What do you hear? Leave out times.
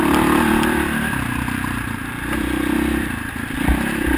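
Four-stroke single-cylinder dirt bike engine heard from on board, revving up and down as the throttle is worked along the trail.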